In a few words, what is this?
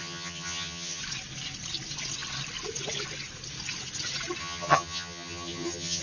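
tap water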